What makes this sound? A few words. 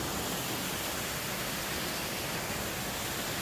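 stream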